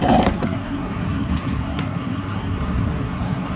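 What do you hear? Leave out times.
A steady low hum with a constant tone.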